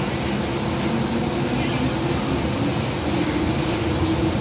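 MTR M-train (Metro Cammell metro train) running along the platform behind the platform screen doors: a steady rumble of wheels and running gear with a constant hum.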